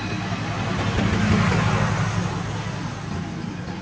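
A motor vehicle passing close by: its engine and road noise swell to a peak about one and a half seconds in, then fade away.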